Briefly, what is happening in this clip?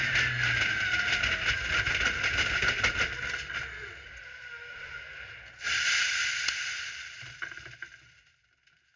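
Turbocharged race car engine heard from inside the car, pulling hard up through the gears with its pitch rising at each gear.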